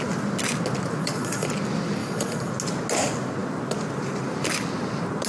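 Guards' shoes clicking on the stone plaza as three soldiers march. The clicks are sharp and uneven, with a louder one about three seconds in and another near the end.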